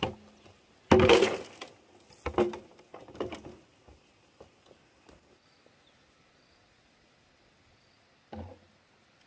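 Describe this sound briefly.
Hollow knocks and clatters of bamboo poles being handled and dropped onto a pile.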